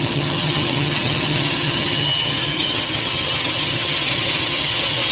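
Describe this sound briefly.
GR-7 experimental turbojet engine running.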